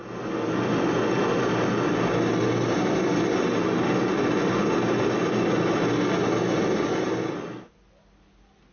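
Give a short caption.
Light clicks and taps of small brass parts being handled.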